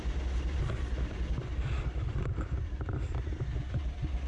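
Narrowboat diesel engine running with a steady low rumble. A few light knocks come about two to three seconds in.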